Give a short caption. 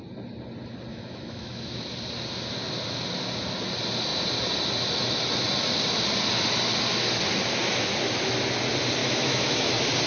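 High-pressure water jets of a Mark VII AquaJet XT touchless car wash spraying the car, heard from inside the cabin.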